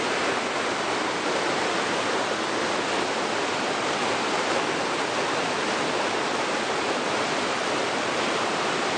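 Water rushing and splashing over rocks in a cascading stream, a loud, steady rush that cuts off abruptly near the end.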